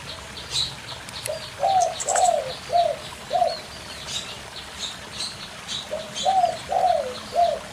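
Doves cooing in two phrases of about five short, falling coo notes, one starting about one and a half seconds in and one about five and a half seconds in. High, quick chirps of small birds run throughout over the steady rush of a small rocky stream.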